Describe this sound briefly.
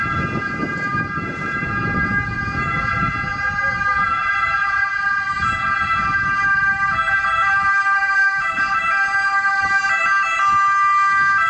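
Ambulance two-tone siren sounding.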